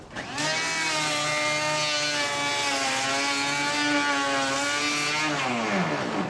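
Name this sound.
electric planer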